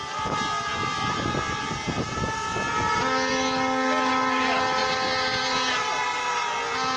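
Several horns blown by a marching protest crowd, held in long steady blasts at different pitches that overlap; a lower horn starts about two and a half seconds in, stops about five and a half seconds in and starts again near the end. Crowd noise of many people walking and calling runs underneath.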